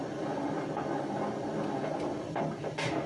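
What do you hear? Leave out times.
Hotpoint FEW12 washing machine running with its drum turning on badly worn-out bearings: a steady, loud, rough rumbling.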